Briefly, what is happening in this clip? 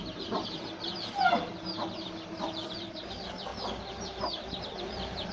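A brood of chicks peeping rapidly and continuously in short high falling chirps, with a mother hen clucking now and then.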